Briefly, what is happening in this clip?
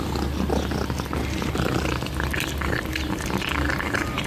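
A cat chewing and licking a piece of meat, with many small wet clicks and smacks, over a low, steady purr.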